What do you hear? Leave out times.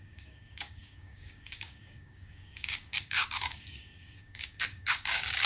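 The wrapper layer of an L.O.L. Surprise toy ball being peeled and torn off in several short bursts of tearing and crinkling, with quiet pauses between.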